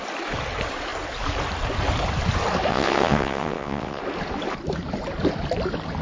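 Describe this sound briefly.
River water rushing and splashing around a kayak's hull as it runs through shallow riffles, with wind rumbling on the microphone.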